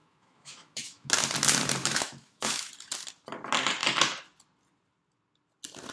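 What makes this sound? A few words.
card shuffling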